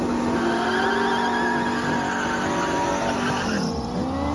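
Dodge Challenger doing a burnout, engine held at steady high revs while the rear tyres spin and squeal. About three and a half seconds in the revs fall away, then blip up and down a few times near the end.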